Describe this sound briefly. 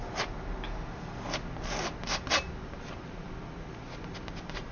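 Palette knife strokes on a stretched oil-painting canvas: a series of short, dry scrapes in bunches as the knife lays paint onto the mountain peak.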